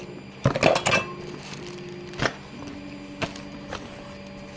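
A small cardboard box and packaging being handled: a burst of rustling and knocks about a second in, then a few single knocks.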